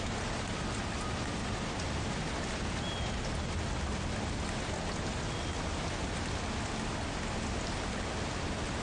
Urban Rain 02
Light rain recorded from an upstairs window facing an alley in an urban city environment.
field-recording, rain, storm, urban, weather